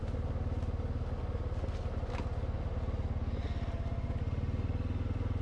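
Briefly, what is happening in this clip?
Four-wheeler (ATV) engine running steadily as it rides along a trail, with an even, rapid exhaust pulse.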